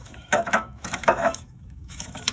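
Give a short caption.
Hand tools and metal engine parts clinking and clanking.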